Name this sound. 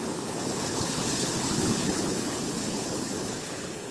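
ocean surf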